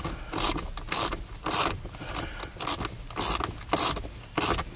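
Finger ratchet clicking in short back-and-forth strokes, about three clicks a second, as it snugs down a blower motor's mounting bolts.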